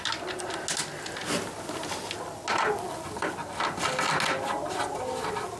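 Irregular clicks and scrapes of a screwdriver and fingers working the terminal screw on a Gallagher M60 electric fence energizer's plastic case, loosening it to take a wire. The louder clusters of clicks come about two and a half and four and a half seconds in.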